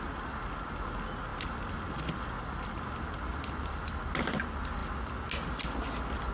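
Light clicks and taps from tweezers, fingernails and folded paper being handled on a cutting mat while a googly eye is set on a paper origami monkey: a few scattered ticks, a quick cluster of taps a little past halfway, and the sharpest click shortly after, over a faint steady hum.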